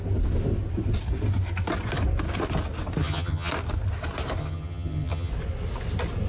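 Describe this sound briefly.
Cardboard self-heating bento box being handled, with many sharp clicks and scrapes as its yellow heating string is worked, over the steady low rumble of the moving train.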